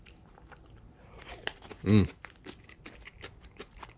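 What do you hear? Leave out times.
A person chewing a mouthful of Cantonese fried rice close to the microphone, a run of small irregular clicks.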